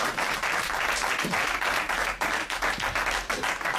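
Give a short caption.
Applause from a small audience.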